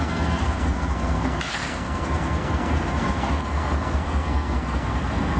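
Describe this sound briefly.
Two GE AC4400CW diesel-electric locomotives heading an intermodal train, their engines running with a steady low rumble that grows louder as they approach and pass close by.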